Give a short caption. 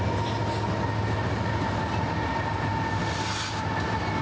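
Long intermodal freight train rolling past: steady rumble of steel wheels on rail with the clickety-clack of car wheels over rail joints. After a sudden cut and a brief quieter stretch, lead BNSF GE diesel locomotives pass with engines running and a steady tone that dips slightly in pitch as they go by.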